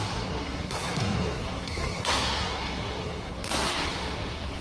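Badminton rackets striking a shuttlecock in a rally: sharp hits about every second and a half, five in all. There is a short squeak about two seconds in.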